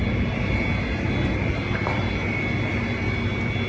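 Steady drone of running repair-bench machinery, with a thin high whine held on one pitch over a low hum, and a faint click about two seconds in.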